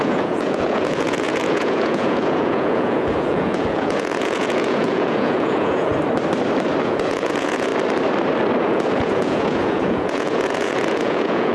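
Castillo aerial fireworks display by Pirotecnia Global-Foc: a loud, continuous barrage of overlapping bangs and crackles with no gaps between them.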